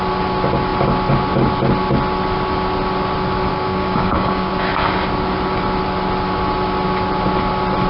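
Steady electrical hum, with a couple of faint clicks about halfway through.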